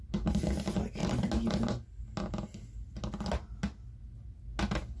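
Handling noise of a plastic NECA Knifehead action figure turned in the hands close to the microphone: runs of clicks and knocks as the plastic limbs and fingers tap and rub, in two clusters with a short pause about two seconds in.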